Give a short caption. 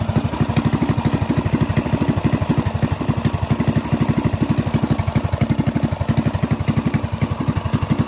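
Predator 212 single-cylinder four-stroke minibike engine, fitted with a stage one kit (pod air filter, rejetted carburettor, aftermarket exhaust), being pull-started.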